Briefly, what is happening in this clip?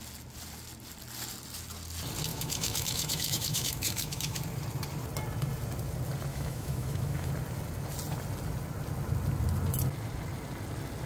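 Plastic-gloved hands pressing and rolling gimbap on a sheet of seaweed, with soft crinkling and rustling over a low steady hum.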